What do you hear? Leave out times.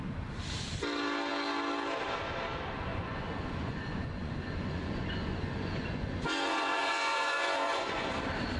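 Lead BNSF SD70ACE diesel locomotive's multi-chime air horn sounding two long blasts, a short one and a final long one, the grade-crossing warning pattern, with the short blast the loudest. Under it, the steady rumble of the passing locomotives and loaded coal cars rolling over the rails, growing louder as the train comes by.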